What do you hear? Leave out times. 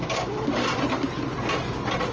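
Green self-adhesive (cohesive) bandage being pulled off its roll in short tugs: scattered crackles and tearing sounds.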